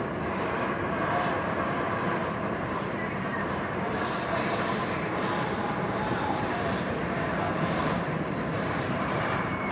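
Bolliger & Mabillard steel hyper coaster train (Nitro) running along its track, a steady even noise with no sharp impacts.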